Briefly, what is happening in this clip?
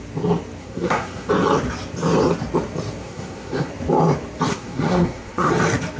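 Puppies growling in play.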